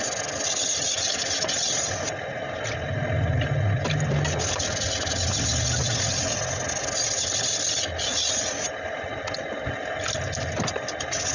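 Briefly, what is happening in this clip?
A 25 cm Pirge bullnose butcher knife's steel blade being stroked by hand across a wet whetstone.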